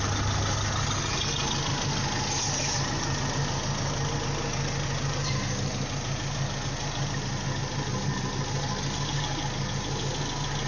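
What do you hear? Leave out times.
Carbureted Toyota 4K inline-four engine idling steadily, pulling 22 inHg of manifold vacuum.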